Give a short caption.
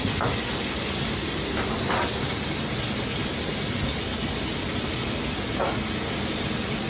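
Chicken thighs sizzling steadily in a hot frying pan, just splashed with rice cooking wine, with a few short clicks or pops.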